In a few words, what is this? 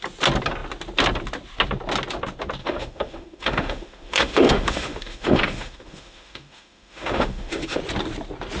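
mallet on bamboo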